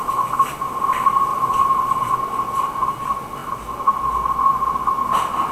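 A steady high-pitched whine held at one pitch, with a few faint clicks.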